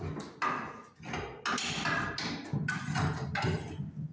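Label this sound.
knocking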